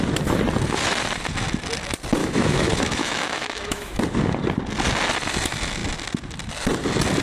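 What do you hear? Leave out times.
Aerial fireworks firing in a continuous barrage: shots launching and bursting in quick succession with crackling, and louder reports standing out now and then.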